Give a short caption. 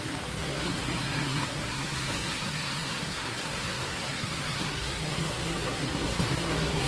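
Chapli kababs frying in a wide pan of hot fat, the oil sizzling steadily with a rain-like hiss.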